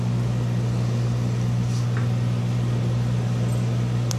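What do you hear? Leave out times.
Aquarium running: a steady low hum from its pump under the continuous fizz of a curtain of air bubbles rising through the water.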